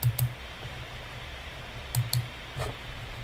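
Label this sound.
computer mouse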